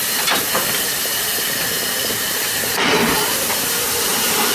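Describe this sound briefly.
Stationary narrow-gauge steam tank locomotive, Vale of Rheidol No. 8, hissing steam steadily while standing in steam.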